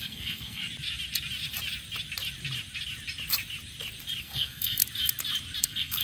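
A steady chorus of rapid, high-pitched chirping calls. Scattered sharp clicks and smacks of a man chewing grilled frog sound over it.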